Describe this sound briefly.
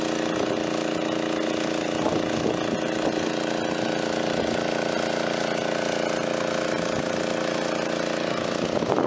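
Small gasoline engine of a portable water pump running steadily at one constant speed.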